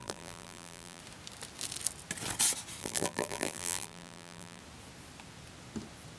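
Handling noises while a window is set into its rough opening: a few light knocks, then about two seconds of rustling and clattering, and one more knock near the end.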